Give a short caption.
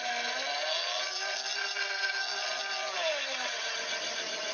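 Electric angle grinder with a pad running against a concrete countertop slab, its pitch sagging and recovering as it is pressed into the concrete.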